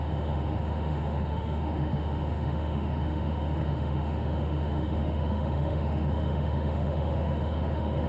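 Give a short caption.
Cessna 172N Skyhawk's four-cylinder Lycoming piston engine and propeller running steadily in flight, heard from inside the cockpit as an even, unchanging drone.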